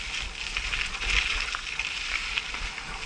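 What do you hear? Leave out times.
Mountain bike riding over a dirt and loose-stone trail: a steady crunching rattle of tyres on gravel with a low rumble, broken by a few sharp knocks.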